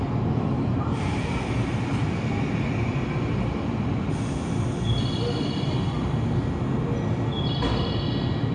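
JNR 117 series electric train standing at the platform with a steady low hum, broken by a loud hiss of air from about a half to four seconds in. Short high beeping tones sound twice in the second half.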